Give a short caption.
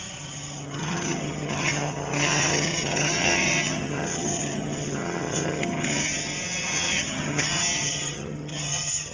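KTM 50cc two-stroke dirt bike engines revving up and falling back again and again as they race around a motocross track.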